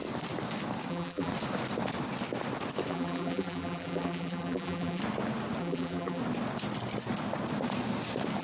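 An old dog's claws clicking on a concrete sidewalk as it walks, in irregular light clicks.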